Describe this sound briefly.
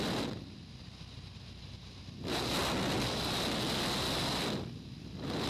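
Light aircraft's engine and propeller, heard from inside the cabin, running loud on the final approach with a faint steady whine, the noise dipping briefly several times.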